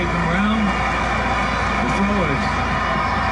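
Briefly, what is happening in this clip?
Baseball TV broadcast sound heard from the television's speaker: faint voices over a steady background noise and a low hum.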